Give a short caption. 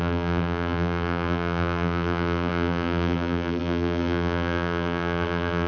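Motorcycle engine and wind rush while riding, heard from the rider's own bike.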